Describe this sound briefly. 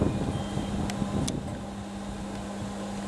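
Class 90-hauled passenger train with its Mark 3 driving van trailer.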